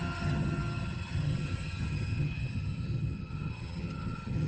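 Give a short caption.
Electric-converted scale-model EC145 RC helicopter in flight: a steady whine from its Kontronik brushless motor and drive train over rotor blade noise, with the main rotor at about 1280 rpm headspeed.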